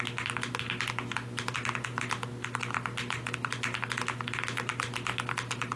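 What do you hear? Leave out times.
Fast, continuous typing on an Iqunix Magi65 aluminium low-profile mechanical keyboard: a dense stream of key clicks with a few brief pauses.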